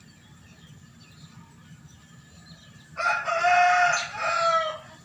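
A rooster crows once, about three seconds in, in one call of under two seconds that breaks briefly near its end. Faint small-bird chirps sound in the background.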